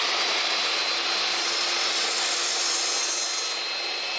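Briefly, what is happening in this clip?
Ridgid miter saw running at full speed and cutting through a small piece of wood.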